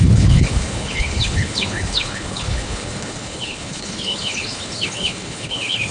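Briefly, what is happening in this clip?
Songbirds chirping in quick phrases of short high notes, coming in several bouts over a steady outdoor background.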